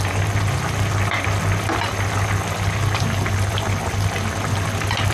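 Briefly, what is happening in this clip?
Bottle gourd and snakehead fish curry simmering and sizzling in a pan while a wooden spatula stirs it.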